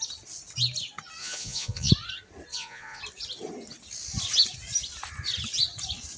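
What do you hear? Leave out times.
Small birds chirping over and over.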